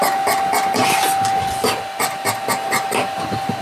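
Tailor's scissors cutting through folded cloth along the rounded armhole curve of a kameez sleeve: a run of short, sharp snips, about four a second.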